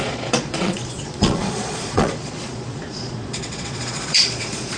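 A metal spoon knocking and scraping against a small glass bowl while stirring arrowroot powder into a little water: a few light knocks, then one sharp clink near the end.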